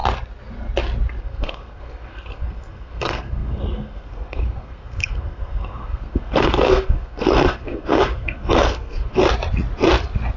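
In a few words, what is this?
eating crunchy food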